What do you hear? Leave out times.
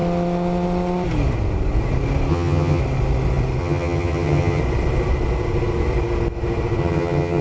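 2002 Suzuki GSX-R750's inline-four engine pulling away from a stop and accelerating.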